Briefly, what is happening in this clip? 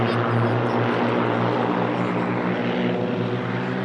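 A formation of single-engine propeller aerobatic planes flying a display, their engines droning together. The engine pitch slides as they pass.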